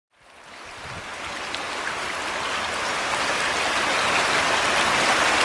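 Fast-flowing river rushing over rapids, fading in from silence and growing steadily louder.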